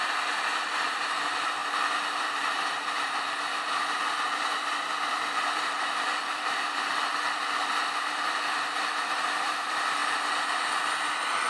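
Electric heat gun running steadily, its fan blowing hot air with a steady hum under the rush. The sound falls away quickly near the end.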